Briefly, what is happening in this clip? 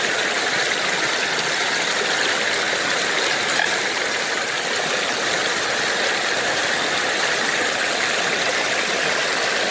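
Water rushing and splashing steadily over a stony edge at the shore, a continuous flowing-water sound.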